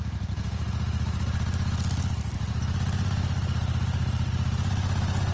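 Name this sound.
UTV engine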